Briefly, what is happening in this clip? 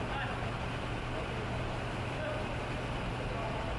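Tennis balls struck by rackets in a doubles rally on a clay court.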